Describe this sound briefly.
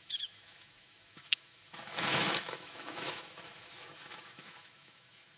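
Nylon tent rainfly rustling and flapping as it is swung over a dome tent.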